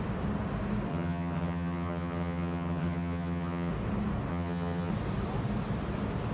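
R32 subway train standing in the station with a steady hum and low rumble. Its doors slide shut in the second half, and a high hiss joins about halfway through.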